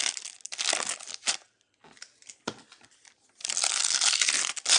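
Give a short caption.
Trading card pack wrappers being torn open and crinkled by hand, in about five long bursts of crinkling with short pauses and clicks between them.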